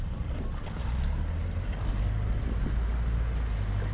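Small passenger ferry's inboard engine running with a steady low rumble as the boat comes in to the landing steps, growing louder about a second in.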